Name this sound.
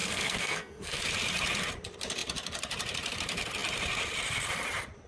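woodworking tool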